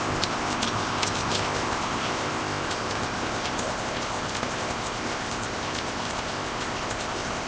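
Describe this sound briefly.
Steady rain falling: an even hiss with scattered sharp ticks of individual drops striking.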